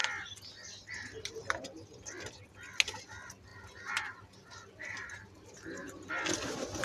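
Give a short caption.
A flock of house crows cawing: short harsh calls scattered through.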